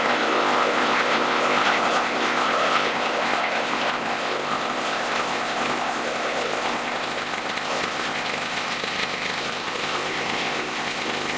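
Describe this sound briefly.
Airbus H145 twin-turbine rescue helicopter coming in to land.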